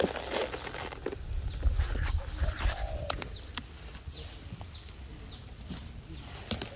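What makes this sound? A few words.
bird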